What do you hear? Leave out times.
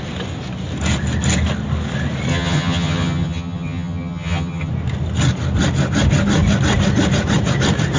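Hand pruning saw cutting through branches of a waru (sea hibiscus) bonsai. It goes in several runs of quick back-and-forth strokes with short pauses between them.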